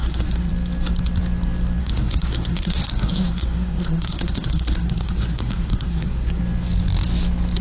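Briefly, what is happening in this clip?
Typing on a computer keyboard: keystrokes in short clustered runs, over a steady low hum.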